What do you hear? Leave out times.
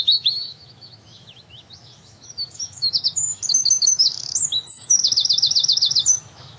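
A flock of hens clucking in rapid runs of short calls. After a brief silence comes a stretch of high-pitched chirping that ends in a fast, even trill.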